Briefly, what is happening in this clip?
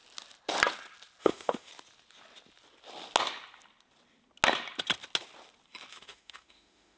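Axe splitting firewood on a wooden chopping block.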